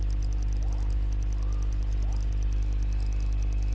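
Steady low electrical hum with faint hiss: the background noise of the lecture recording.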